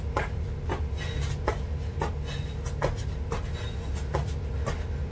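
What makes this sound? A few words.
footsteps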